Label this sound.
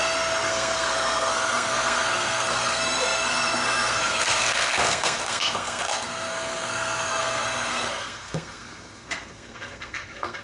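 log splitter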